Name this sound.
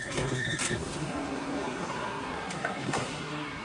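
metro train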